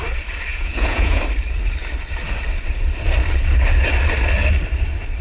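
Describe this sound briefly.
Wind rumbling on a GoPro's microphone while riding downhill, over the hiss and scrape of a snowboard sliding on packed snow. The rumble rises and falls in loudness.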